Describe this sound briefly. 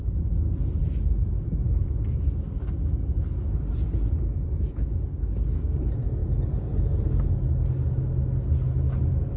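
Steady low rumble of a Hyundai Santa Fe on the move at about 33 km/h, heard from inside the cabin.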